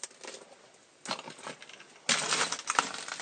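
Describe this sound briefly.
Footsteps crunching and clinking over rubble of broken roof tiles, glass and burnt debris.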